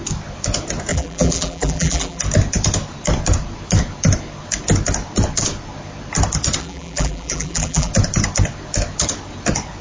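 Typing on a computer keyboard: an uneven run of key clicks, a few a second, with brief pauses between bursts.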